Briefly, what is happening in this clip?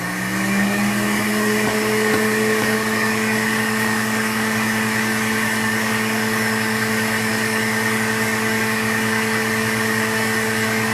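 Power XL self-cleaning juicer's motor running with a steady whine.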